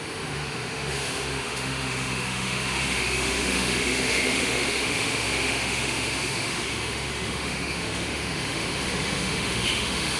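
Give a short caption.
Highway traffic: diesel trucks and a bus passing with motorcycles.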